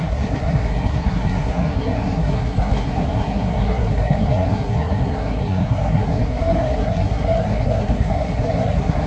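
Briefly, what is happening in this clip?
Class 456 electric multiple unit standing at the platform with its on-board equipment running.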